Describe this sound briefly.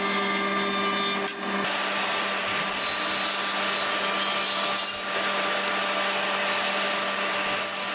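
Woodworking power tools milling a thick wooden block over a steady motor hum. First a miter saw crosscut.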